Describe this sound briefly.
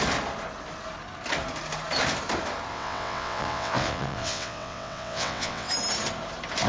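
Automated side-loader garbage truck working its lift arm on a row of recycling carts: a steady hydraulic whine over the running diesel engine, with repeated clanks and bangs as carts are gripped, tipped over the hopper and set back down.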